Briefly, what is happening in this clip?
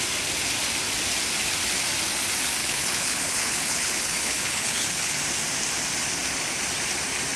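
Water from a stone fountain spilling from its upper bowl into the basin, a steady splashing.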